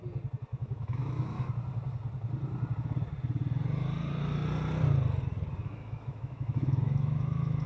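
Small motorcycle engine running while riding, a fast-pulsing low drone, with a rise in pitch around the middle.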